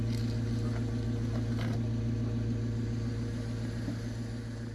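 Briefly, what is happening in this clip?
Jeep Wrangler Rubicon's engine running steadily at low speed as it crawls over rocks, with a few faint clicks.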